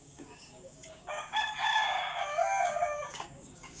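A rooster crowing once: a single unbroken call of about two seconds, starting about a second in.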